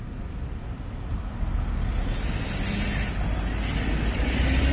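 Scania heavy truck pulling an empty car-transporter trailer approaching over road traffic, its diesel engine growing steadily louder. A faint rising engine note comes in near the end.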